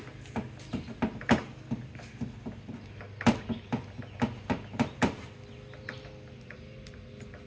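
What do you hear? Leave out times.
Irregular small clicks and taps of a Porsche 996 clamshell motor's shaft and pin being worked loose by hand on a metal bench.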